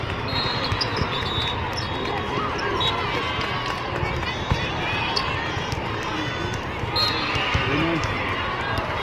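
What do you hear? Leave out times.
Indoor volleyball play: the ball is struck during a rally over a steady hubbub of spectators' and players' voices.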